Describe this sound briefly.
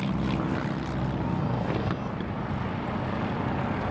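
Piston engines and propellers of a twin-engine light aircraft, running loud and steady as it passes low along the runway.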